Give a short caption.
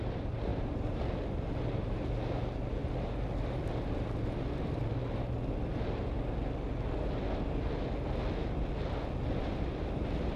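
Motorcycle engine running steadily at low speed on a rough dirt track, picked up by a helmet-mounted camera under a steady noisy rush.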